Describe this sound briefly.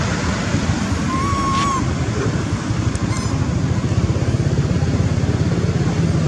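Wind buffeting the microphone: a steady low rumble and hiss.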